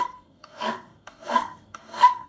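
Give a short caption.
Hand file being pushed across the cut end of a steel bolt to file it flat.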